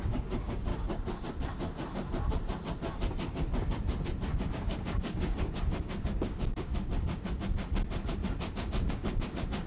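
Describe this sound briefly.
BR Standard Class 2 steam locomotive 78022 working a train: steam hiss and the exhaust of the locomotive, with the train's wheels running along the rails.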